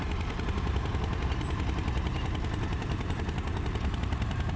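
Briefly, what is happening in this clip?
Mahindra 235 DI tractor's two-cylinder diesel engine working under load as it pulls a nine-tyne cultivator through the soil. It runs with a fast, even exhaust beat.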